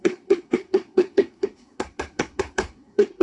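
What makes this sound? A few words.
spatula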